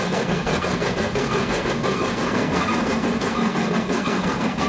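Steam locomotive pulling a train of passenger coaches, its exhaust chuffing in quick, even beats over a steady running noise.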